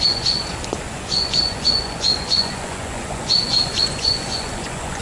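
A small songbird singing: phrases of three to five short, high notes at one even pitch, each phrase followed by a pause of about a second. One faint click about half a second in.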